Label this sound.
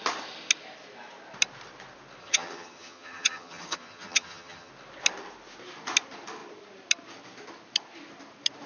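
clock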